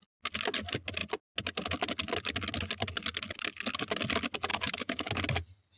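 Typing on a computer keyboard: a fast run of key clicks starts about half a second in, breaks off briefly, then runs on until about five and a half seconds in.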